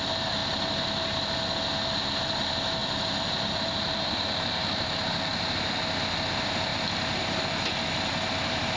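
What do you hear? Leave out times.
Fire engine's engine running steadily, a constant drone with an unchanging whine over it.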